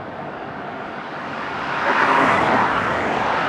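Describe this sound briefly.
Cars passing by on a road.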